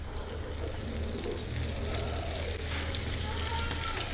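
Flour-coated chicken pieces deep-frying in hot oil in a wok: a steady crackling sizzle that grows gradually louder, over a low steady hum.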